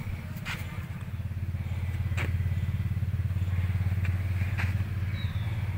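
A vehicle engine running, a low rumble that grows louder about two seconds in and then holds steady, with a few faint clicks over it.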